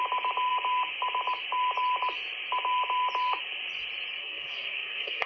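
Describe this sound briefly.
Handheld radio's speaker playing a repeater's reply.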